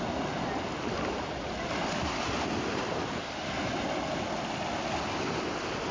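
Small waves washing up over sand at the water's edge, a steady surf hiss that swells about one and a half seconds in, with wind buffeting the microphone.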